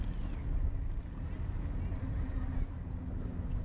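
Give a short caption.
Steady low rumble of wind on a bicycle-mounted camera's microphone while riding.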